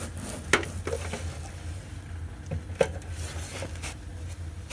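Handling noise as cables and equipment are shifted about, with two sharp knocks, one just under a second in and one about three seconds in, and some lighter clatter, over a steady low hum.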